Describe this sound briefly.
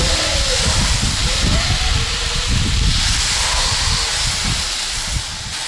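Pork chops and zucchini slices sizzling on a Blackstone griddle's flat steel top, with a metal spatula scraping and flipping them.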